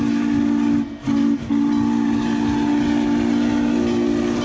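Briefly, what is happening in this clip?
Norfolk & Western 611's steam whistle, a J-class 4-8-4, blowing the grade-crossing signal as the locomotive approaches: long, long, short, long, a chord of several low steady tones.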